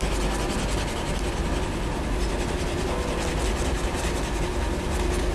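Wax crayon scratching back and forth on paper as a drawing is coloured in, over a low steady hum.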